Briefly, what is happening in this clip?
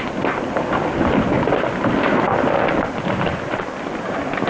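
Dry twigs and branches crackling and snapping, many small sharp clicks scattered over a faint steady hiss.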